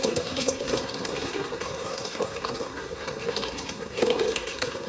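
Milk stout beer pouring in a steady stream from a 16-ounce aluminium can into a deep pot of sauce ingredients, with a light fizz of foam. The pour grows louder for a moment about four seconds in.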